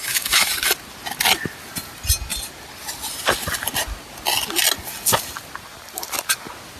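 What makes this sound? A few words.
shovel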